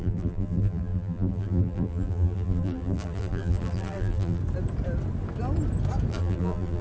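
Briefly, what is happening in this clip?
Wind buffeting the microphone over the steady rumble and rattle of a 4x4 driving across desert sand.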